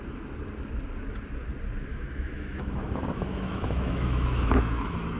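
Wind on the microphone over low street traffic. A motor vehicle's engine passes close, growing louder to a peak about four and a half seconds in, then fading.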